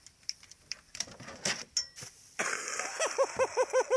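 A few scattered clicks and knocks, then about three seconds in a person bursts into rapid, high-pitched laughter, about five laughs a second.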